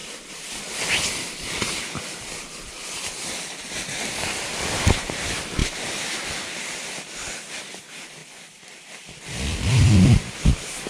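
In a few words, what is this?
fabric rustling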